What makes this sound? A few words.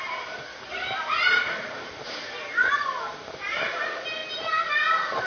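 children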